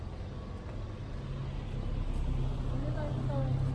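Street traffic: a vehicle's engine hum that grows louder over the last couple of seconds as it approaches, over a steady background of road noise.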